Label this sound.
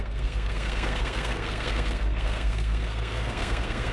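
rain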